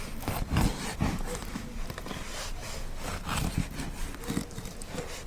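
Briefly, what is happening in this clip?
Knife cutting between the ribs of a rack of goat ribs on a wooden table.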